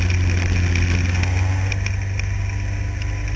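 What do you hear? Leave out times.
Renault-engined formula car's engine running hard on track, heard onboard; its pitch climbs and drops back repeatedly as it accelerates and shifts.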